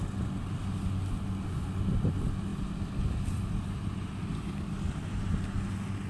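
A steady low engine drone holding one pitch, with wind rumbling on the microphone.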